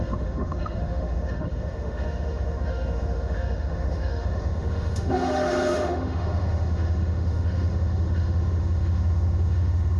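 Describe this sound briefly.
BNSF freight train's diesel locomotives approaching and passing, a heavy low engine rumble that grows louder as the lead units come alongside.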